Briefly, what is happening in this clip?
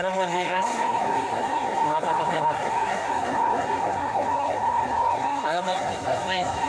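Fire truck siren sounding in a fast yelp.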